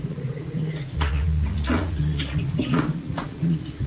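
Sipping and swallowing wine from a glass: a handful of short, soft wet clicks from the mouth and throat over a low hum that comes and goes. Near the end the glass is lowered toward the table.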